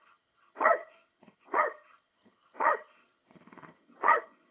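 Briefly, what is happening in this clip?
Chihuahua barking.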